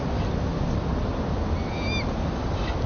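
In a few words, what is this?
bird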